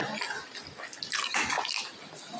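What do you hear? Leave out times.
A toddler biting and chewing a spicy beef patty: faint mouth smacks and crunches of the pastry, in irregular short clicks.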